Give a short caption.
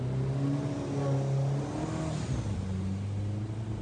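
Turbocharged Honda K-series engine of a mini jet boat and a turbocharged Honda AquaTrax jet ski both at full throttle, accelerating hard side by side from a rolling start.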